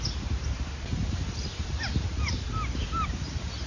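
A string of short, high chirping calls, several a second, each a quick falling or arched glide, over a steady low rumble.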